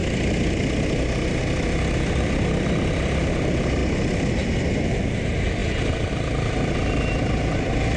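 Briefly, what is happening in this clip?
Racing kart's engine running at speed, heard onboard the kart, a steady loud drone through the laps with its pitch shifting as the kart goes through the corners.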